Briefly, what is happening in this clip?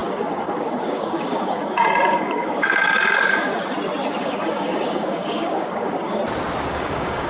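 Birds calling over steady background noise.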